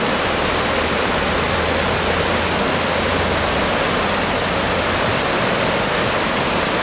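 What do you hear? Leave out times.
River water rushing over a rocky cascade.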